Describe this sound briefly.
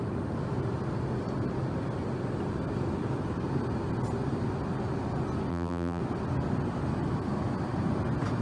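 Steady in-flight cabin drone of an Airbus A380: a deep rumble of airflow and engines.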